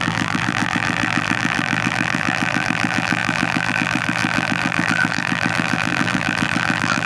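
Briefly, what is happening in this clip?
Single-cylinder diesel engine of a two-wheel walking tractor being hand-cranked, with scattered clicks and knocks.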